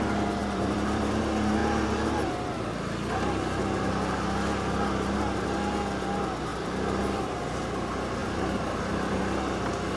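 2013 Can-Am Outlander 500 XT ATV's V-twin engine running under throttle along a rough dirt trail, easing back about two and a half seconds in. Wind and tyre noise run underneath.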